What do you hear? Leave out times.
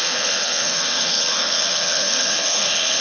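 A circulator pump running, its motor giving off a steady buzz with a high whine above it.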